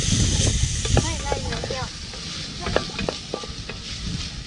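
A wooden spatula stirring rice in a stainless-steel saucepan, scraping and clicking against the pan, while the pan sizzles over a small wood fire; the stirring is louder in the first two seconds, then softer.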